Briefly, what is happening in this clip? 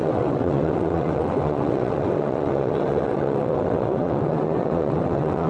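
Cave tourist train running on its rails, heard from on board an open carriage.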